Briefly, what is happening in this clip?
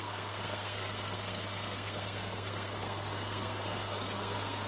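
Diesel engines of heavy construction machinery running.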